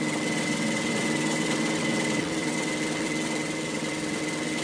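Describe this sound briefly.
Universal 5411 small two-cylinder marine diesel cranked on the starter.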